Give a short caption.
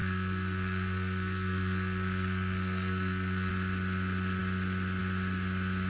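Light aircraft's propeller engine droning steadily in flight.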